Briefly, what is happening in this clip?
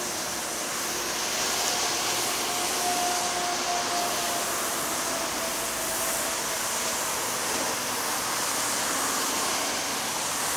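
Steady rush of heavy vehicle and machinery noise.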